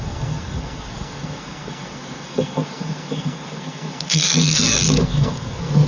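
Abu Garcia 6500 baitcasting reel being worked against a big blue catfish on a heavily bent rod, with uneven low mechanical sounds and one loud rasp of just under a second about four seconds in.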